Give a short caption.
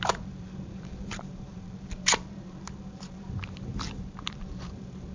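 Slime being kneaded, squeezed and poked by hand, with irregular sharp clicks and pops as air is squeezed out, over a steady low hum.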